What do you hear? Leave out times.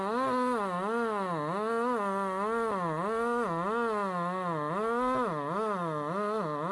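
Chainsaw running at high revs.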